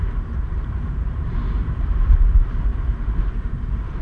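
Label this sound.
wind noise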